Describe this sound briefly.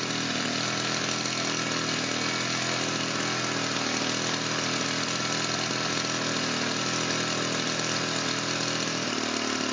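Zenoah ZG62 single-cylinder two-stroke petrol engine of a giant-scale RC Corsair running steadily at low speed on the ground, propeller turning.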